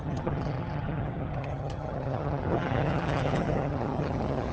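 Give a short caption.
Wind buffeting the bare microphone of an action camera on a moving e-bike, over tyre and road noise, with scattered knocks.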